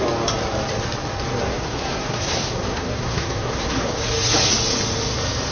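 Thick Matsusaka wagyu steak sizzling on a hot teppanyaki griddle, its fat rendering onto the steel. A few light clicks come through, and the hiss swells louder about four and a half seconds in.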